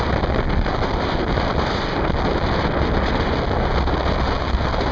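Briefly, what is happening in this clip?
Heavy wind on the microphone over the rush of water and spray along the hull of a small boat running fast through waves, with a steady low rumble beneath.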